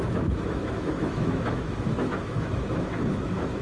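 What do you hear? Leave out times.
Background room noise of a bingo hall: a steady low rumble with a few faint clicks.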